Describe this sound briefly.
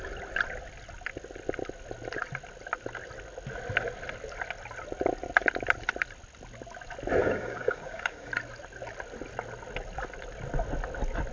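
Muffled water movement heard through a GoPro's underwater housing while snorkeling: uneven sloshing and gurgling with many scattered small clicks and knocks.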